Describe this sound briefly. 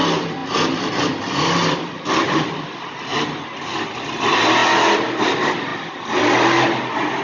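Monster truck's engine revving hard in repeated bursts, its pitch rising and falling as the throttle opens and closes.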